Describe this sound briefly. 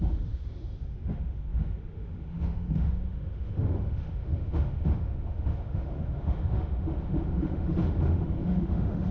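Nose Electric Railway 3100 series electric train heard from inside a passenger car as it pulls away.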